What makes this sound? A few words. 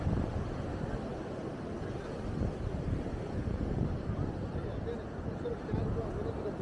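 wind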